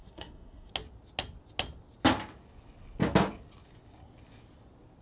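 About six hammer blows struck on an adjustable wrench clamped to a seized change-gear nut on an old South Bend lathe, the last two the loudest. A wooden block is wedged in the gear teeth to hold the gear while the nut is knocked loose.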